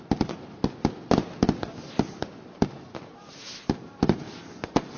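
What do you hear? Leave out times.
Fireworks and firecrackers going off in an irregular barrage of sharp bangs and pops.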